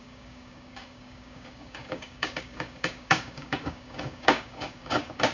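Plastic laptop screen bezel being pulled and pried at its corner: a run of about a dozen irregular sharp clicks and snaps as its clips work loose.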